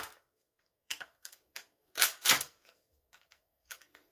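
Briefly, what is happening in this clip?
Cordless impact driver run in short trigger bursts, driving and seating screws into a power tool's plastic housing. The bursts are irregular, mostly single or in quick clusters of two or three.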